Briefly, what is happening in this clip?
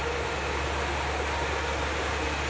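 A compact tractor's engine and its front-mounted bug-vacuum fan running together without a break: a loud, steady drone with a faint constant whine on top.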